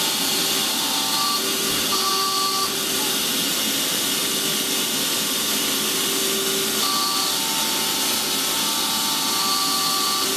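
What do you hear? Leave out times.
Strippit LVD CNC hydraulic press brake running: a steady high hiss-like machine hum.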